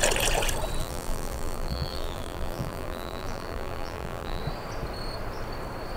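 Liquid poured from a glass jug into a bucket of water, a faint pour under a background of short, high chirps that repeat irregularly.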